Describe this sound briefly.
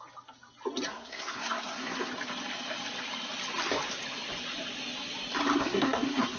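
Toilet flushing.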